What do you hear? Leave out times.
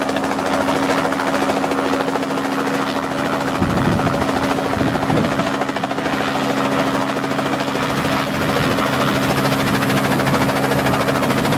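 Robinson R44 helicopter running steadily at close range: the Lycoming six-cylinder piston engine and two-blade main rotor make an even, unchanging drone as it hovers low and settles onto its skids.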